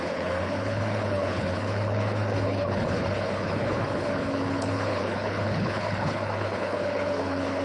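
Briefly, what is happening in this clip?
Diesel engines of heavy construction machinery running steadily: a low drone that swells and fades, with a steady whine above it.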